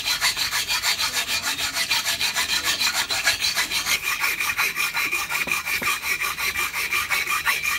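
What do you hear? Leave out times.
Hand hacksaw cutting through steel angle iron.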